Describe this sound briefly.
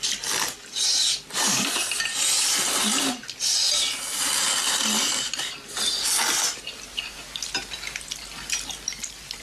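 People slurping noodles in many short, irregular bursts, with chopsticks and bowls clinking now and then.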